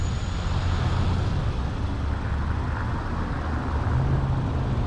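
A car on the move: a steady low engine and road rumble.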